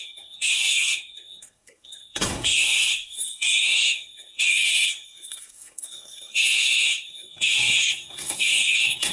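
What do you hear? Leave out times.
Fire alarm horns sounding in a temporal-three evacuation pattern.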